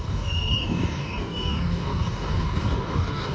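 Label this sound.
diesel locomotive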